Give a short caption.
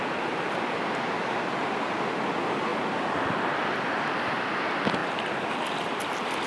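Steady rush of surf washing onto the beach.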